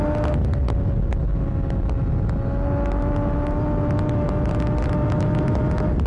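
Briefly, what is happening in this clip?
Triumph Street Triple 675's three-cylinder engine running hard at highway speed, heard from on board the bike with heavy wind rumble on the microphone.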